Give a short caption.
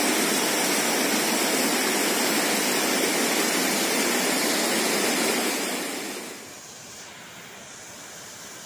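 Steady rush of a fast-flowing river current.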